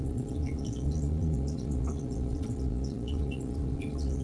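Steady low background hum made of several even tones, with a few faint light ticks.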